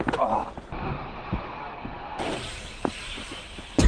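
Dirt jump bike tyres rolling on a packed-dirt jump, with a few sharp knocks from the bikes landing and rattling.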